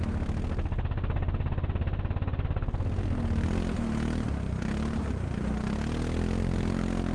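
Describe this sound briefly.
Segway Snarler 570 ATV engine running hard under way, its pitch rising and falling as the rider accelerates and lets off the throttle.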